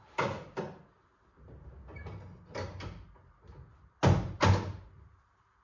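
Alfa Romeo Alfetta's open steel bonnet being handled: a few light metal clicks and clunks, then two sharp knocks about half a second apart just after four seconds in.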